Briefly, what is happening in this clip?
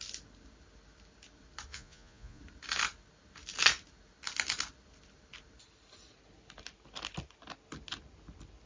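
A table knife scraping cream cheese across crusty toast.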